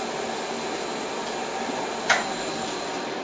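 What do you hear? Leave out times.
Mirror-o-Matic mirror-making machine running: a steady motor noise with a thin high whine as the turntable carries the glass mirror under the overarm tool.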